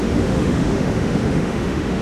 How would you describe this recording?
thick and rich surf sounds at Stinson beach California